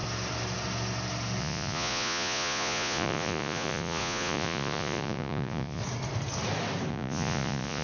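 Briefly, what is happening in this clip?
Monster truck engines running loud and revving hard.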